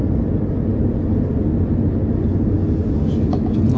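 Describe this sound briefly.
Steady road and engine drone inside a moving car's cabin.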